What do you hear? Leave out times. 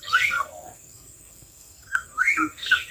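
Black-naped oriole (kepodang) calls.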